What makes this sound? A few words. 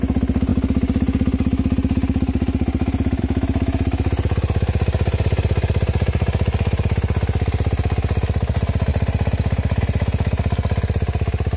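motorcycle engine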